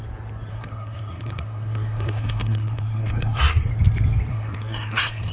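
Common grackles at a seed feeder: two short, harsh, grating calls about a second and a half apart, with a faint squeaky whistle between them, over scattered light clicks and a steady low hum.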